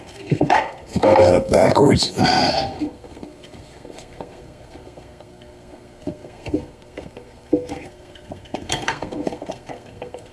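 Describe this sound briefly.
Hard plastic and metal parts clattering and clicking as they are handled and pressed into place on a motorcycle frame, in short bursts with quiet gaps.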